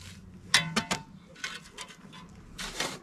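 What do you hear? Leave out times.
A shovel scraping into a pile of sand and gravel and tipping the loads into a steel wheelbarrow: a string of separate scrapes, gritty clicks and short hissing pours.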